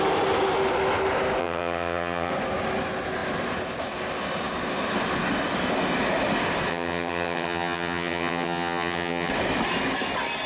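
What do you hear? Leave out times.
A train passing close by on electrified main-line track.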